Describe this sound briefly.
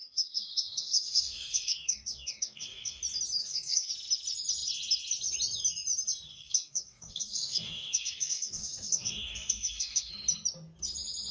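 European goldfinches twittering and singing: a fast, continuous run of chirps, buzzy notes and trills.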